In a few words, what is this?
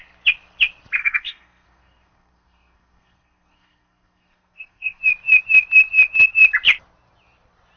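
bird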